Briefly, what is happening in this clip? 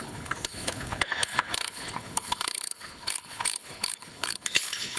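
Hand ratchet wrench clicking in quick strokes as it runs down the bolts of an engine's front timing-gear cover.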